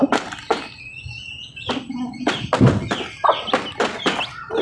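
Backyard chickens clucking while they peck, with many quick sharp taps of beaks striking the ground and a cardboard box; the taps pause briefly about a second in.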